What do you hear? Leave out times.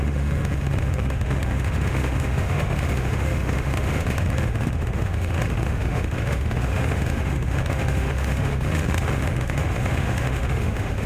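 Honda XR650R's single-cylinder four-stroke engine running as the bike is ridden, its pitch stepping up and down with throttle and gear changes.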